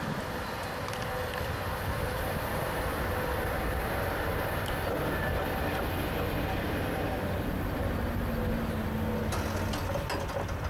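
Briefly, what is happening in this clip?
Amtrak electric locomotive's multi-note horn sounding several blasts, the last one sliding down in pitch as it passes. The passenger train's rolling rumble follows, fading slowly as it moves away.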